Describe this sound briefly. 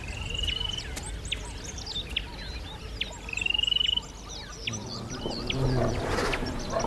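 Wild birds chirping and calling, many short chirps.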